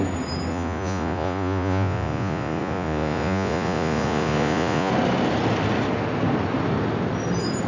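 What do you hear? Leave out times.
Diesel-electric locomotive running and rolling slowly, with two spells of high squealing.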